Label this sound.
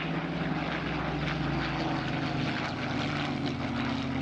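propeller aircraft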